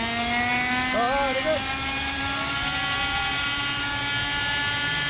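Raptor RC helicopter running at high power as it lifts off and hovers just above the ground: a steady engine-and-rotor whine whose pitch rises slightly. Brief voices come in about a second in.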